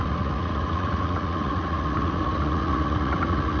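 Distributor test machine running steadily, spinning an HEI distributor held at about 2000 engine rpm, a steady hum with a constant higher whine.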